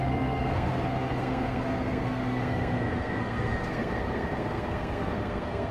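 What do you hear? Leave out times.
Interior ride noise of a 1992 Neoplan AN340/3 coach: the Detroit Diesel Series 60 engine and Allison automatic transmission droning under road and tyre noise, with a faint whine that slowly falls in pitch.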